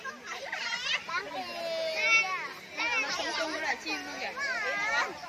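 Children's high-pitched voices chattering and calling out excitedly, several at once, rising and falling in pitch.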